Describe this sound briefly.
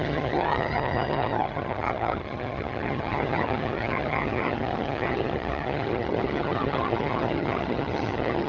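Wind buffeting the microphone over the steady wash of ocean surf, with faint voices in the distance.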